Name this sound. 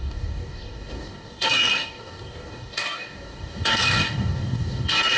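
crossing bell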